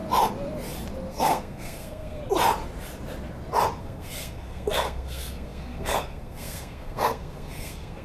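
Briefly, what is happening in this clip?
A man's breathing under exertion during an ab exercise.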